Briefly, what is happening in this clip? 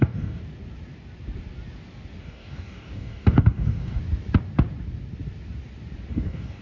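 Aerial firework shells bursting over the sea.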